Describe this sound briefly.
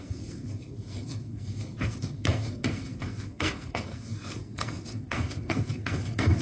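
Green plastic rice paddle stirring and pressing moist fishing-bait dough in a plastic basin: irregular scrapes and soft taps of the paddle against the dough and the basin.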